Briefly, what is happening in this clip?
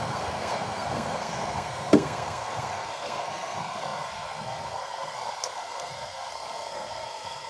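Used-oil burner stove running with its electric blower fan forcing air into the burner: a steady rushing noise, the flame burning hot and blue.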